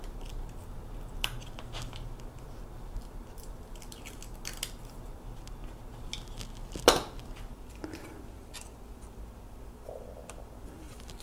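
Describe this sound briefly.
Scattered small clicks and ticks of hands working double-sided tape onto a small bent galvanized sheet-metal shim.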